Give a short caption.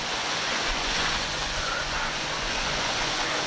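Surf and churning water rushing steadily, with wind rumbling on the microphone and a faint low hum of boat engines underneath.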